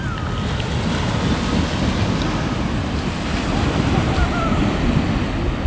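Small waves breaking and washing up on a sandy beach, a steady surf hiss, with wind buffeting the microphone.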